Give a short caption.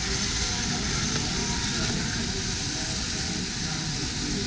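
Steady background hubbub of indistinct voices over a low rumble, with no single sound standing out.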